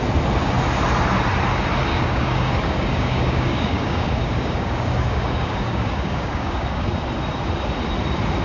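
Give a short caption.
Road traffic passing close by.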